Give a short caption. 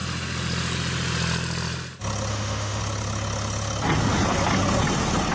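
Engine idling steadily, in spliced stretches whose pitch jumps abruptly at each cut.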